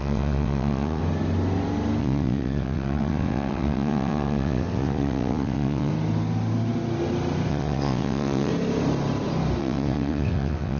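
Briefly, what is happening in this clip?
Detroit Diesel 8V92 two-stroke V8 of a 1978 Peterbilt 359, heard from inside the cab.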